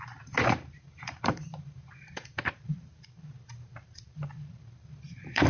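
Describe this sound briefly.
Thin Bible pages being turned and flicked by hand: scattered short papery flicks.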